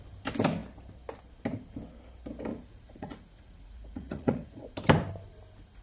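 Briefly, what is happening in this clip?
Metal clicks and knocks from working the lead-shot ball mould and the locking pliers that clamp it with a hand tool, readying to open the mould after a pour. Irregular sharp knocks.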